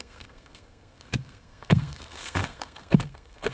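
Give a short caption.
Hatchet chopping into a rotting pine stump to dig out fatwood.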